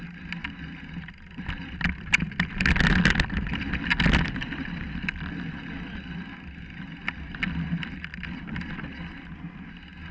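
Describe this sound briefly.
Mountain bike riding down a dirt forest trail, heard from a camera mounted on the bike: tyres rolling over leaf litter and roots with frequent rattles and knocks from the bike.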